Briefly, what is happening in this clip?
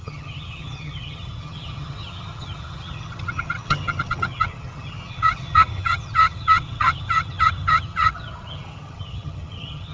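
Turkey yelping.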